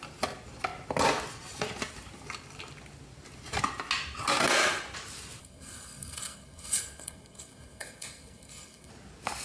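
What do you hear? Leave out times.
Small tin and plastic stationery boxes handled and opened: scattered sharp clicks of lids and catches, and short rattles as the contents (foam flower cut-outs, feathers) are shaken and tipped out.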